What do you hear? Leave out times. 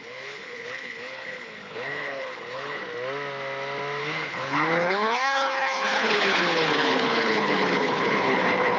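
Snowmobile engine revving on and off, its pitch rising and falling with the throttle and getting louder as the sled comes closer.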